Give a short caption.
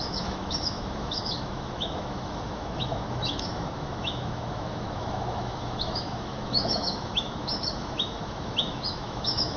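Silver laced Wyandotte chicks, a few days old, peeping.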